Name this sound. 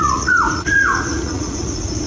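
bird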